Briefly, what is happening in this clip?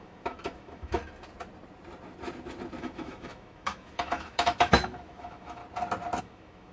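Scattered clicks, knocks and light rattles of hands handling parts and wiring inside the opened metal chassis of an HP 5328A frequency counter during disassembly.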